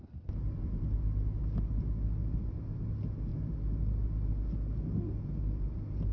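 Steady low rumble of a car driving, heard from inside the cabin. It starts suddenly under half a second in.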